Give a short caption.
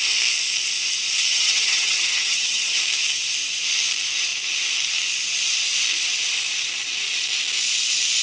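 Spool gun MIG-welding aluminum with 4043 wire: a steady, even hiss from the arc in axial spray transfer, where the wire sprays across the arc instead of shorting into the puddle.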